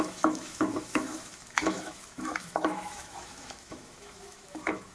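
Wooden spatula scraping and stirring eggs frying in a non-stick kadai: a string of short, irregular strokes, about two or three a second, growing sparse near the end.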